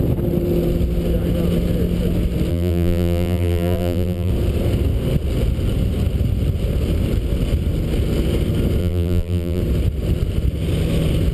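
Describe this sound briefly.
A 1991 Mazda Miata's 1.6-litre four-cylinder engine running hard on track, heard from inside the car under a loud rushing noise. The engine note is mostly buried mid-stretch.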